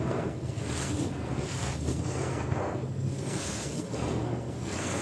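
Dry, powdery cement dust and gritty crumbs crumbled and sifted by hand on a concrete floor: a soft, gritty rustle with repeated swells as each handful is squeezed and let fall.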